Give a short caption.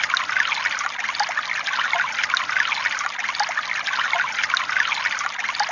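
Calm flowing water trickling steadily, with many small quick splashes and no change in level.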